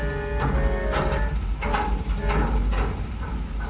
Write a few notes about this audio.
BuckyMedia, performance by Farmers Manual, Berlin, Alexanderplatz, tuned city, 03.07.2008, 16:45, people moving the bucky ball all over the place. wireless contact microphones transmit the vibrations, a dj remixes simultaneously with various soundtracks, Buckymedia is a work conceived by Farmers Manual as 80-sided, 5m diameter bucky balls, in reference to the architect and visionary Richard Buckminster Fuller. By moving these structures, the viewers can navigate through different interpretations of real and virtual spaces and time. Metaphorically speaking the big balls represent the globe, the net, and the circular communication of the web. As physical object they are a space within a space, it is an offer of a different type of architecture, one that is circular, expendable and infinite. Their meaning is created in the moment when a viewer is interacting with them - walking into and through them, standing within them, watching or even touching them.